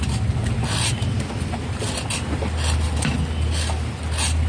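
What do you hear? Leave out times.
A knife scraping shavings off a block of palm sugar into a mortar, in repeated short scraping strokes, unevenly spaced.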